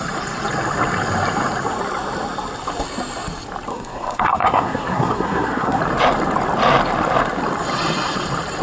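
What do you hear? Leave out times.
Underwater ambience: a steady watery rushing noise, broken by a few sharp clicks and knocks.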